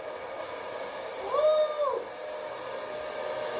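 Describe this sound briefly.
Bubble Rocket bubble gun's fan motor running with a steady whir as it blows out a stream of bubbles.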